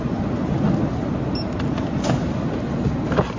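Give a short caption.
Steady machinery din of a warehouse packing line, with the knocks and clatter of cardboard boxes and items being handled and closed at the packing station.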